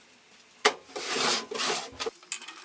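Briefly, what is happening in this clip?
Screwdriver backing screws out of a microwave oven's sheet-metal casing and the cover being worked loose: irregular metal clicks, scraping and short rasping runs.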